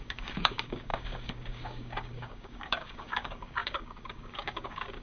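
Golden retriever crunching a dry dog treat: a quick, irregular run of crisp crunches and clicks.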